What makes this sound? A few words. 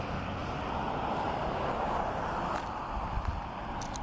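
excavator engine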